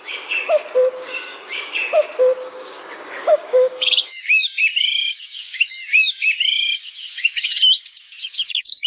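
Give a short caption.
Birds calling.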